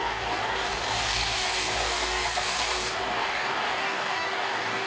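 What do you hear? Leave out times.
Bench belt-and-disc sander running with a steady motor hum while a solid brass plate is ground against the abrasive belt to deburr it and give it a brushed finish.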